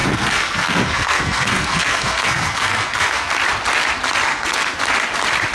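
Crowd in a large grandstand applauding steadily, a dense patter of many hands clapping.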